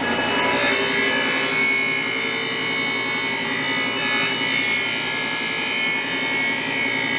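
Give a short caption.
Powered bench sander running with a steady motor hum while a steel knife blade is ground against it, a continuous rasping grind that throws sparks.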